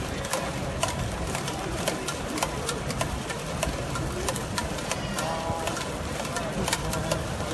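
Ballpark crowd in the stands clapping over a steady crowd hum, with sharp, irregular claps several per second.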